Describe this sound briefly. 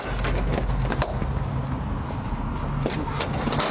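Halligan bar clanking and scraping against a padlocked slide-bolt hasp as it is worked and set for the next strike, a run of short metal clicks and knocks over a steady low engine hum.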